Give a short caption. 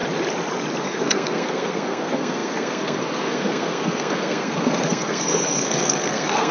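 Shallow river running over a stony riffle: a steady rush of flowing water, with a few faint clicks.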